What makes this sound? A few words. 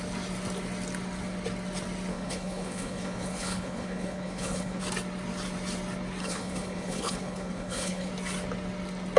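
hose clip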